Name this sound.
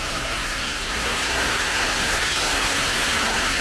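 rain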